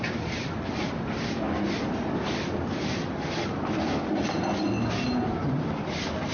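Short hand broom sweeping a dusty concrete floor: quick, even swishes of the bristles, about three strokes a second.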